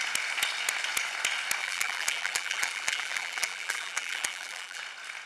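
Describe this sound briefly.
Crowd applause in a large hall.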